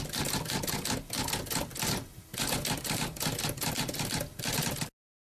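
Typewriter keys typing in a rapid run of sharp clacks, pausing briefly about halfway, then stopping abruptly a little after four and a half seconds in.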